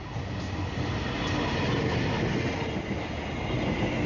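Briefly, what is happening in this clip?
Local passenger train (KRD) passing close by, its coach wheels clattering over the rail joints.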